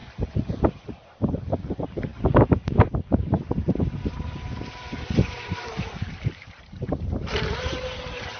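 Radio-controlled model speedboat's motor whining steadily as it runs across the water, with irregular gusts of wind buffeting the microphone, heaviest in the middle.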